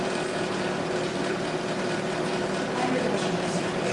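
Steady room tone: a low, even hum with a faint, indistinct murmur of voices in the background.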